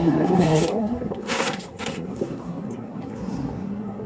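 A man biting into a bacon burger and chewing with his mouth full, with a hummed "mmm" in the first second. A few short crackling noises follow as he chews, the clearest about one and a half seconds in.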